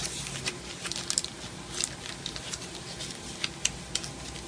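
Paper pages and tags of a thick handmade journal being handled and turned: faint, scattered paper rustles and crinkles, with a few sharper crackles a little over a second in and again near 4 s.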